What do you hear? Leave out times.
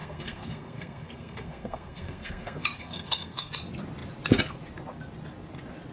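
Chopsticks tapping and clinking against plates and bowls as food is picked up and laid on a pancake wrap.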